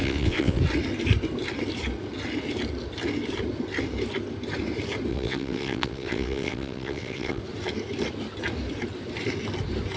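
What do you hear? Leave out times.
Cow being milked by hand: milk squirting from the teats into a steel bucket in a quick, regular rhythm of short squirts.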